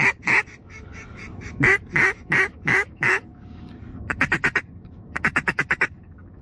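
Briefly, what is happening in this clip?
Mallard duck call blown by a hunter.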